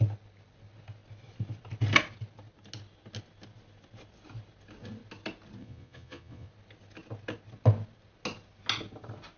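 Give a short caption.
Irregular light knocks and clicks of the wooden parts of an embroidery stand being handled and fitted together, with a screwdriver turning a metal bolt in the wood.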